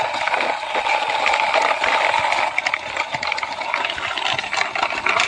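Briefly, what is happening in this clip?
Plastic toy crane truck pushed by hand over a rough concrete wall.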